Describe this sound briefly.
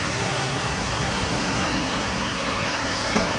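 Steady noise of outdoor machinery and traffic.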